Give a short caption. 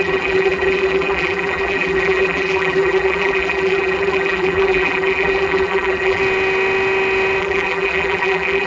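XUAV Skysurfer RC plane's electric motor and propeller running at steady throttle, heard through the onboard camera's microphone: a loud, constant whine over a rush of air noise.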